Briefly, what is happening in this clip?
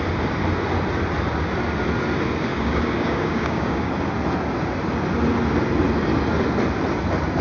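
Freight train of autorack cars rolling past, a steady noise of steel wheels running on the rails.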